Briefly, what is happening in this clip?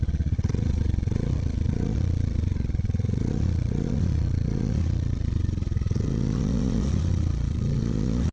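Yamaha Aerox 155 scooter's single-cylinder four-stroke engine revved again and again through a newly fitted IXIL full-system exhaust with its dB killer in, each blip rising and dropping back.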